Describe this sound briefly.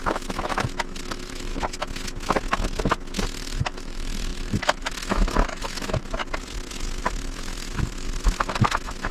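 Irregular scratching, rubbing and light knocks of hand work on a wooden boat's cabin side, over a faint steady hum.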